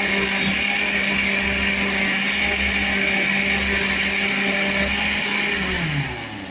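Happymixx blender motor running steadily while blending beetroot, then switched off about five and a half seconds in, its whine sliding down in pitch as the motor spins down.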